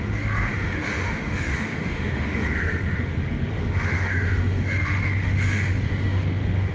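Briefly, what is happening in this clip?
Crows cawing over and over, several calls overlapping at a time, with a steady low hum underneath.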